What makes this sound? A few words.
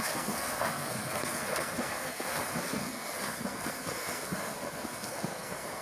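water splashing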